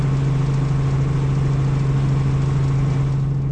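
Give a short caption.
Helicopter in flight: a steady, loud drone of rotor and engine with a strong low hum.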